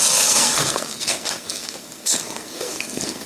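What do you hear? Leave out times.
Plastic shrink wrap on an LP record jacket being picked at and torn by fingers.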